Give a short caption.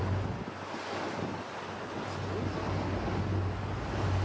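Wind buffeting the microphone on a boat at sea, with rushing water and the steady low hum of the boat's engine beneath.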